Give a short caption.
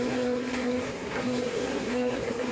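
Conical dough rounder running with a steady electric hum: a constant low drone with a higher tone above it.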